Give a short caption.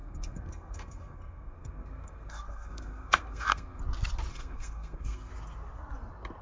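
Scattered clicks and taps of a small plastic drone and its battery being handled, over a low steady background rumble.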